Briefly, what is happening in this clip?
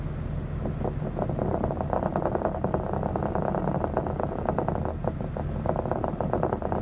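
Diesel railcar standing still with its engine idling, a steady low hum.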